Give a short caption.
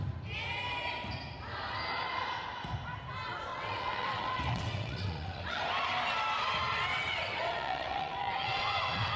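Volleyball rally on a hardwood gym court: the ball thumping off a jump serve and a series of hits, with sneakers squeaking on the floor and players calling and shouting.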